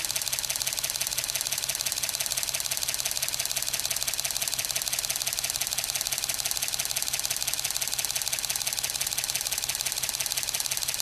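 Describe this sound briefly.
Mechanical clicking, like camera shutters.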